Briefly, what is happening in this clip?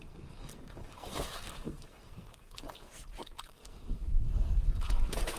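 Wind rumbling on the microphone aboard a fishing kayak, with a few water splashes and knocks from handling on the boat.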